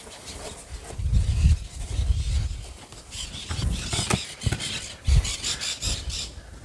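Outdoor ambience: irregular low rumbles of wind buffeting the microphone, with faint high chirps or rustling and a few light clicks.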